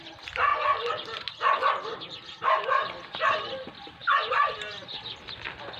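Five short, barking animal calls, about one a second, then they stop about four and a half seconds in.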